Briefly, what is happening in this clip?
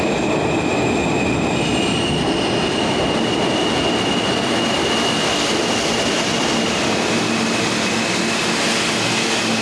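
R160A New York City subway train running along the station platform, with a steady rumble of wheels on rail.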